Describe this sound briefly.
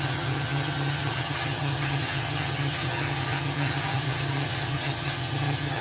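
Airbrush spraying Createx opaque red paint onto small diecast model parts.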